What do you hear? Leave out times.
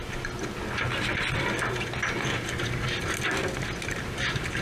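Light clicks and rattles of fishing tackle being handled while a freshly caught scup is unhooked on deck, over a steady low hum from the boat's engine.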